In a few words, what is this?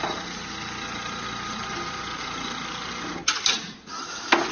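sewing machine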